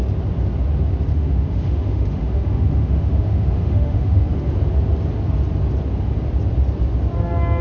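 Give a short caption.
Steady, deep rumbling drone with a few faint held tones above it, the low ambient score of a live runway performance.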